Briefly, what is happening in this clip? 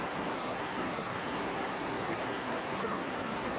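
Steady rush of water from a waterfall and stream inside a cave, an even noise that keeps the same level without a break.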